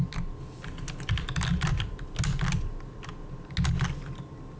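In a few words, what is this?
keyboard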